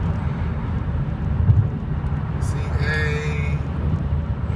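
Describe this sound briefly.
Steady road and engine noise heard inside a moving car's cabin at highway speed, a low rumble with a hum.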